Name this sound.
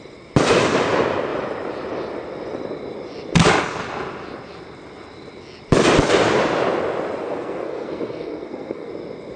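fireworks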